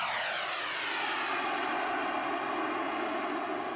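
Swiwin 80-newton turbine of a model T-45 Goshawk jet at takeoff as the jet lifts off and passes. Its whine falls sharply in pitch in the first second, then settles to a steady jet roar as it climbs away.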